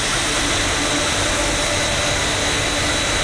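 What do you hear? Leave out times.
Gulfstream III business jet's twin Rolls-Royce Spey turbofans running as the jet taxis: a steady loud rush of engine noise with a high, even whine over it.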